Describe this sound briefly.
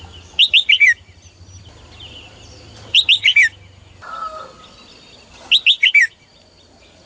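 Red-whiskered bulbul calling.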